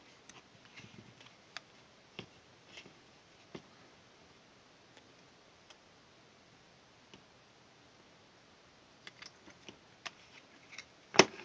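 Sparse, faint clicks and small knocks from handling a plastic drill housing and its wires while the old leads are desoldered from the motor terminals, with one sharper click near the end.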